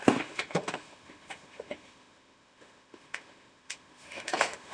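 An opened package being handled: scattered clicks and crinkles, a cluster in the first second and another near the end, with a few single ticks between.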